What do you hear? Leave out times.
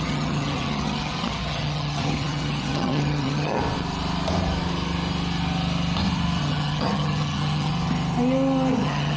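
A steady low mechanical hum under a background of faint voices.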